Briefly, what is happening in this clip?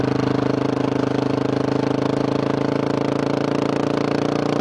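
Husqvarna 701 Supermoto's single-cylinder engine running at a steady cruise through a Wings exhaust fitted with a large dB killer, its pitch drifting gently up and down with small throttle changes.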